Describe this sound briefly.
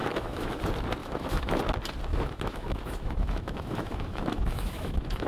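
Wind buffeting the microphone with a steady low rumble, over the crackling rustle of sailcloth as a Wharram wingsail is hauled up the mast by hand.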